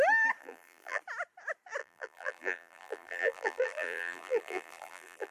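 Excited voices with short cries and chatter, a rising exclamation at the start. Water splashes faintly in an inflatable paddling pool around the middle.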